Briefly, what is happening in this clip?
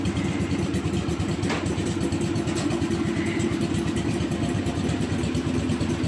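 Wheel Horse garden tractor's engine running steadily as the tractor is driven.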